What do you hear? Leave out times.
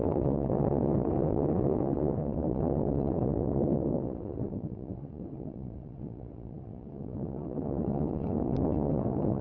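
Wind rushing over a helmet-mounted camera's microphone on a mountain bike descent of a dirt trail.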